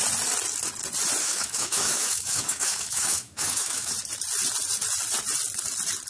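Aluminium foil crinkling and crackling as hands fold and crimp the edges of a foil parcel shut, with a brief lull a little before three and a half seconds in.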